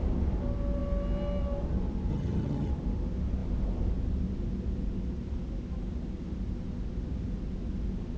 Dumfries, UK - whistling window seal ...
whistling window seal ... in double glazing unit ... farmhouse tower ... olympus ls 14 integral mics on mini tripod ...